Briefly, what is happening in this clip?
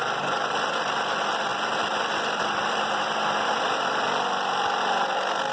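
Drill press running with its bit cutting into a stainless steel dome, hard metal to drill. It gets louder in several bouts while the bit bites and drops back to the motor's steady hum each time the feed is eased off.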